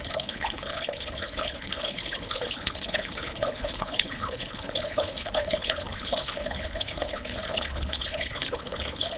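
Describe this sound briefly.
Steady trickle of circulating aquarium water, with many small drips and splashes.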